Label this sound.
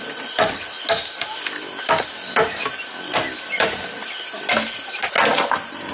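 chopping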